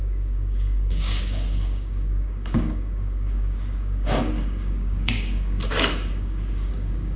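A short hiss of aerosol lubricant spray, then a few knocks and clatters as a spray can and hand tools are put down and handled on a workbench, over a steady low hum.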